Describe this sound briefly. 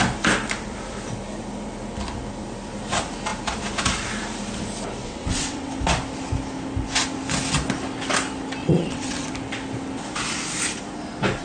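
A kitchen knife slicing through an eggplant onto a cutting board: irregular short taps as the blade goes through and meets the board.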